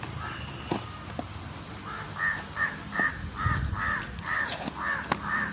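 A crow cawing in a quick series of about a dozen calls, starting about two seconds in, with a few sharp clicks from a small cardboard box being handled.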